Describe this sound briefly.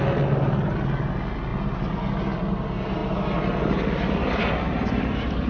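A steady low mechanical drone, like an engine or aircraft running.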